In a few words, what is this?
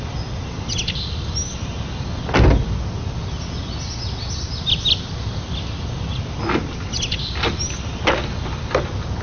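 vehicle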